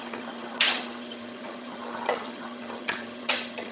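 Small screws being started by hand into a garage door opener's logic board mount, giving about four small clicks and ticks, the sharpest about a second in, over a steady low hum.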